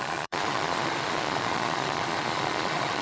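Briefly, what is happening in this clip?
Antique fire engines running their pumps, their engines working steadily under load while they throw water from their deck guns.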